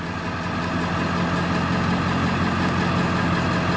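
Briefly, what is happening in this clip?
Ford 7.3-litre Power Stroke V8 turbo diesel idling in Park, heard from inside the cab.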